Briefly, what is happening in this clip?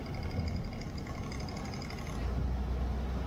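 Underbody road and driveline noise from a Land Rover Discovery 3 on the move: tyre and road rumble with the drive shaft spinning overhead.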